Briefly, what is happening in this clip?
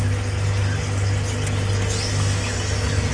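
A steady low hum with a faint high tone over it, and a couple of faint short clicks.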